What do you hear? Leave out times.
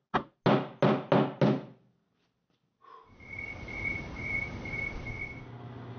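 Mallet tapping glued wooden inlay pieces down into their routed pockets.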